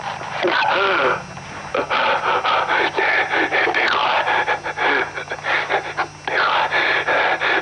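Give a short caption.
A person's voice making short breathy sounds and a couple of drawn-out, wavering cries, over a low steady hum.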